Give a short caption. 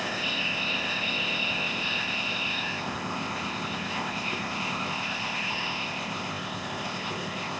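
Fire truck engine running at a steady pitch, a constant low drone with no change in speed.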